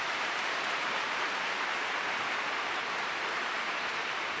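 Congregation applauding: a steady wash of clapping that swells up just before and holds even.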